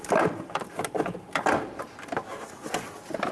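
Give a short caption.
Plastic fuse box housing being slid and worked loose from its base: a series of sharp plastic clicks and knocks.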